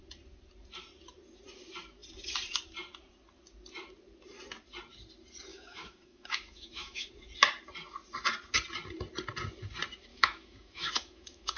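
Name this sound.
cutting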